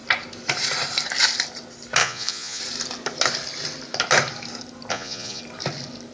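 Metal spoon mixing manchurian balls into thick gravy in a stainless steel container: wet squelching with irregular scrapes and clinks against the steel, the sharpest about one and a half and three and a half seconds in.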